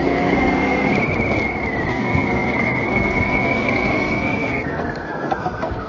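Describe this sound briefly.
Adventure motorcycle engine running on a dirt track, its pitch climbing as it pulls up through the revs several times.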